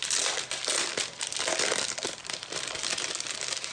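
Clear plastic packaging crinkling and crackling as hands unfold it around a strip of small bags of diamond-painting drills; loudest in the first second, then lighter rustling.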